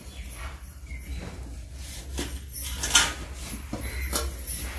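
A banana leaf rolled up by hand on a stainless steel plate: the leaf rustles and rubs, with light scrapes and taps on the metal, the sharpest about three seconds in. A low steady hum runs underneath.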